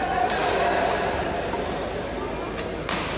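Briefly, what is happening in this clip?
Badminton doubles rally in a large hall: sharp clicks of rackets striking the shuttlecock over spectators' voices and shouts.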